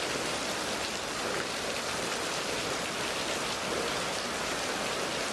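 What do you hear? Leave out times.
Rain falling steadily on a wet paved street, an even hiss that holds at the same level throughout.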